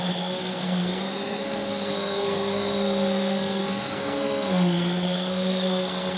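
Prolux X8 Elite backpack vacuum running with its EBK360 power nozzle on carpet: a steady motor hum with a high whine, dipping slightly in pitch twice.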